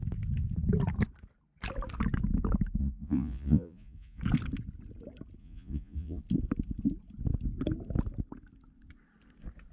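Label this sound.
water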